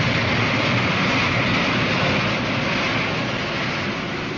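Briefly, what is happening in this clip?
Navy hydrofoil's marinized gas turbine running at high power, with water rushing and spraying.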